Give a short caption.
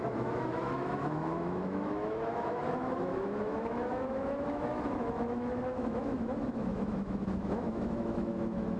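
Several sport motorcycle engines running and revving together inside a road tunnel, their overlapping notes rising and falling at different pitches.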